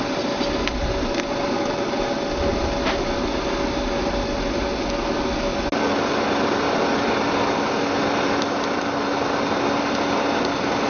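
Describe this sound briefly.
Forge blower fan running steadily with a whine, blowing air through the coal forge fire while an axe head heats.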